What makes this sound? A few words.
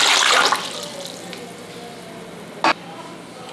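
pouring water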